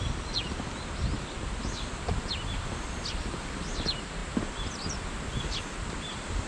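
Birds calling with short, sharp notes that drop steeply in pitch, repeated about once a second, over the soft thud of footsteps on a paved lane.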